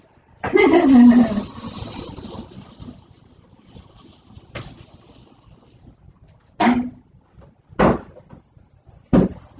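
A loud vocal sound with a falling pitch about half a second in, then a click and three short, sharp knocks of things being handled.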